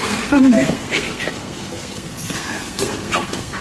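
Emotional human voices: a short, loud crying voice about half a second in, followed by fainter voices.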